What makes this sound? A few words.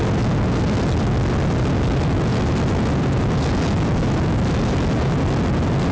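powerboat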